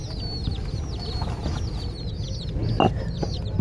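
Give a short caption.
Baby chicks peeping continuously: many short, high cheeps, each falling in pitch.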